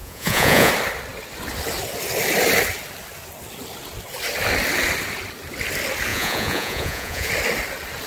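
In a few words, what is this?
ocean waves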